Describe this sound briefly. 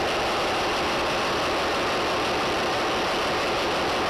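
Very loud, steady drone of running engines, the continuous machinery noise of a ship's engine room, with no change through the whole stretch.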